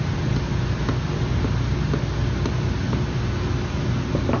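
Cobbler's hammer tapping brass tacks into the waist of a leather boot sole: light taps about twice a second, with a few quicker, louder taps near the end, over a steady hiss of shop noise.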